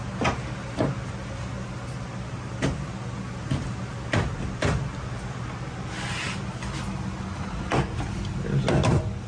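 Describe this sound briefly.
Plastic and sheet-metal panel parts of a front-load washing machine being fitted back together: about ten separate clicks and knocks.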